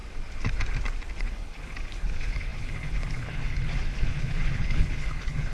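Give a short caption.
Mountain bike descending a dirt singletrack at speed: tyres running over dirt and the bike rattling with sharp knocks over bumps.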